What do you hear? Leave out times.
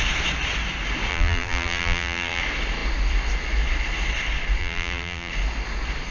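Wind buffeting the microphone of a camera worn by a snowboarder riding fast, over the steady hiss of the snowboard sliding and carving on firm snow.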